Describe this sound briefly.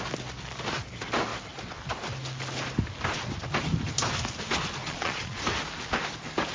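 Horse hooves and a person's footsteps on arena sand, a string of soft, irregular steps and scuffs.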